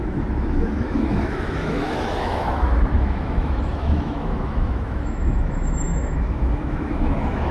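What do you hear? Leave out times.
Road traffic: a steady low rumble of motor vehicles.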